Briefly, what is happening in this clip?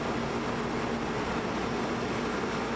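Utility truck engine running steadily to drive the hydraulics of a Terex Telelect Commander 6000 digger derrick as its boom moves, with a constant hum.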